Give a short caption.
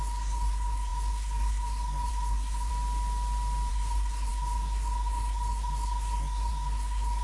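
A steady high pure tone, drifting very slightly lower in pitch, over a low electrical hum.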